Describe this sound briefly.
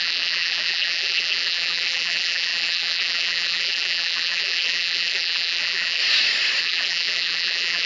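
Steady hiss of R-134a refrigerant flowing from the can through the gauge manifold and hoses into a window air conditioner's system while it is being recharged.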